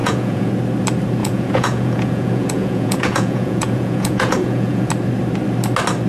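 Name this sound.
computer keyboard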